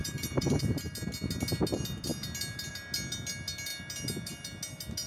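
Mechanical railroad crossing bells ringing in rapid, even strokes, with a low rumble underneath that is strongest in the first couple of seconds.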